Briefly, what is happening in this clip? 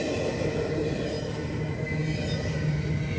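Double-stack container freight train rolling past close by: a steady rumble and clatter of wheels on rail.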